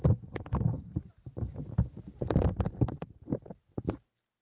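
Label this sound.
handling noise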